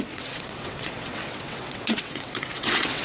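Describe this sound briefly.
Plastic wrapping being torn and crinkled off a DVD box set, with scattered sharp clicks and taps from the plastic disc cases being handled.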